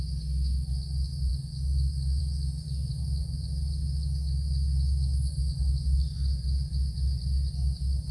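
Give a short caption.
Steady high-pitched insect chorus, with a continuous low rumble underneath that is louder than the insects.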